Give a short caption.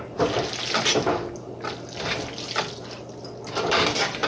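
Metal spaghetti server stirring and tossing sauced spaghetti in a stainless steel stockpot: wet squelching and scraping against the pot in irregular strokes.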